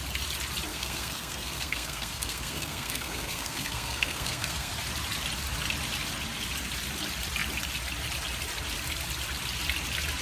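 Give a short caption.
Rainwater trickling and splashing down through the cups of a copper cup rain chain, with steady rain dripping around it.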